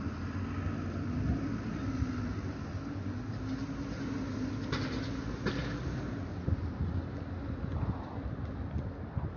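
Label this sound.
road traffic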